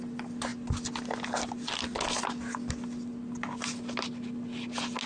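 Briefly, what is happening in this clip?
Paper mailing envelope being handled and slit open with a small blade: scattered rustles and taps.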